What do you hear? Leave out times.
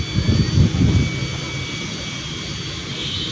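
Kaplan Power diesel generator set running steadily, with a constant hum and steady high-pitched whine.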